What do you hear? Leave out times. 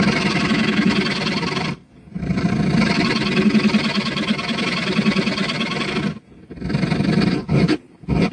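Handheld rotary tool spinning up to a steady high whine, its pitch wavering slightly as the small bit grinds notches into the spine of a steel file blade.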